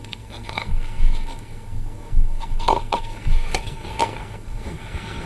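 A handful of short, sharp clicks and taps from painting tools being handled and put down and a canvas being gripped, with a faint steady low hum underneath.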